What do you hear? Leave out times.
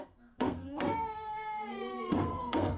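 A hammer driving a nail into a wooden floorboard: a few scattered blows.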